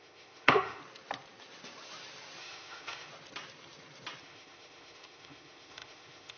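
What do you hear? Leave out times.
Hand polishing: a cloth rubbing a small metal piece on a workbench, with scattered small clicks and scrapes.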